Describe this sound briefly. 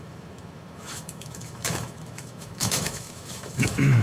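Foil trading-card packs handled and torn open: scattered crinkles and rips of the wrappers, with quiet gaps between.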